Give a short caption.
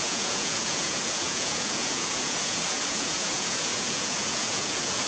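Mountain stream rushing over rocky cascades: a loud, steady rush of water.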